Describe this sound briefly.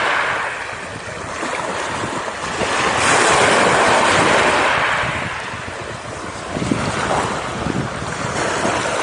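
Gentle surf washing onto a beach.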